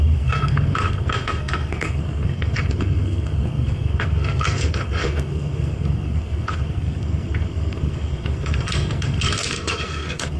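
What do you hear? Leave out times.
Dry kibble clicking and rattling against the plastic tiers of a cat food-puzzle tower as cats paw and nose pieces out, in scattered clusters of small sharp clinks over a faint low hum.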